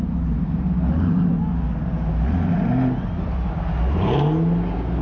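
Car engine running at a loud, steady level, its revs dipping and then climbing sharply about four seconds in before holding.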